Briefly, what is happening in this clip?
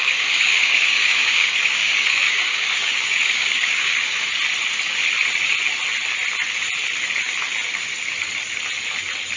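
Raw nendran banana slices deep-frying in hot coconut oil, spluttering with a loud steady hiss after turmeric-and-salt water is added to the oil. The hiss slowly dies down as the water cooks off, and it is the spluttering whose end shows the chips are ready to come out.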